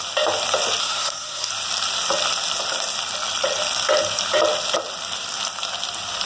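Sliced onions, green chillies and chunks of garlic and ginger sizzling in hot oil in a pressure cooker as they are sautéed, stirred with a wooden spatula that scrapes and knocks against the metal pot. The hiss of frying is steady, with a few louder spatula knocks, the loudest two a little after three and a half seconds in.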